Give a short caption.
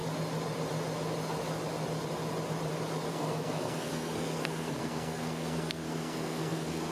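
Metal ladle scraping and knocking against a large aluminium cooking pot as bread pieces are stirred in hot milk, over a steady rumbling hiss and hum.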